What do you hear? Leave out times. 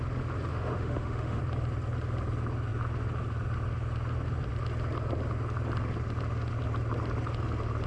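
Honda Transalp XL650V's V-twin engine running at a steady pace while riding, a constant low drone with no clear revving or gear changes.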